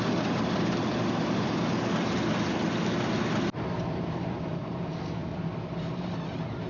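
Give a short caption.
Combine harvester running in the field: a steady mechanical drone with some held tones.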